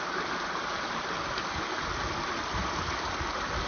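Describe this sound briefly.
River water flowing, a steady rush with no pauses.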